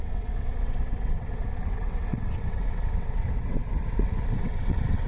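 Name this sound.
truck engine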